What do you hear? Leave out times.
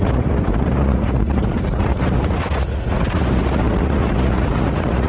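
Wind rushing over a motorcycle-mounted microphone, with the motorcycle's engine running steadily underneath while riding.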